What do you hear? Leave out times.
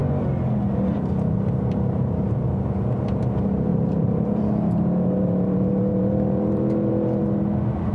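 The 2019 Ford Mustang Bullitt's naturally aspirated 5.0-litre V8 running under throttle, heard from inside the cabin.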